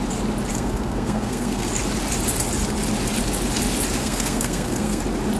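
Christmas tree branches rustling and crackling with many small irregular ticks as a cat climbs about among them, over a faint steady low hum.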